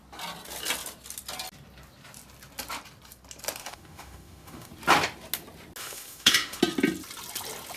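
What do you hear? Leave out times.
Scattered knocks and clatter.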